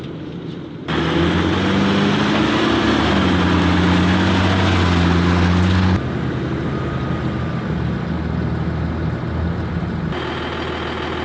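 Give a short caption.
Engines of military tactical vehicles running: in one stretch the revs rise and fall, in another they hold a steady idle with a fast pulse. The sound changes abruptly at several points.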